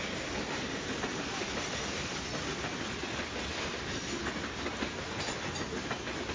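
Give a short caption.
Freight train cars (boxcars and covered hoppers) rolling past close by, their wheels clacking steadily over the rail joints.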